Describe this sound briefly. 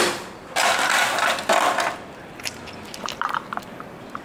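Ice cubes rattling in a plastic container and dropping into a stainless-steel tumbler of milky coffee.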